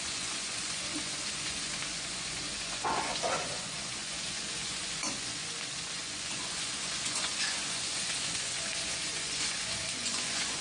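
Shredded cabbage, carrot, capsicum and beans sizzling in hot oil in a steel kadai, tossed with a steel spatula that scrapes and clicks against the pan a few times.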